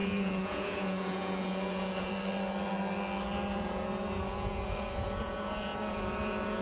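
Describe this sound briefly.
CMB 26cc two-stroke petrol engine of an RC racing boat running at speed.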